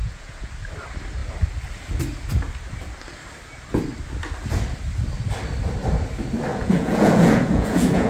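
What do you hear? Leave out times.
Wind buffeting a phone's microphone.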